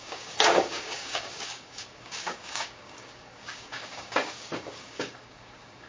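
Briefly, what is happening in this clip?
Styrofoam packing tray and clear plastic cover being handled: irregular clicks, knocks and scraping.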